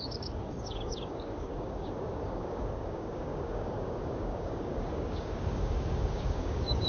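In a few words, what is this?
songbird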